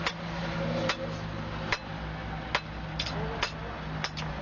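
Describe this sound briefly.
Hand hammer striking a hot axe head of leaf-spring steel on a steel block anvil.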